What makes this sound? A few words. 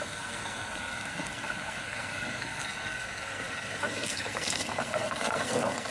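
RC car motor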